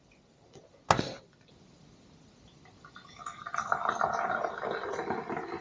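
A single sharp tap about a second in, then, from about three seconds in, brewed coffee poured from a glass carafe into a small ceramic cup, a steady splashing stream lasting about three seconds.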